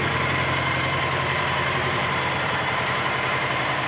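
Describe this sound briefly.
A few faint clicks.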